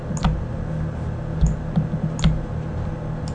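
A few faint computer mouse clicks, about five spread unevenly, over a faint steady hum.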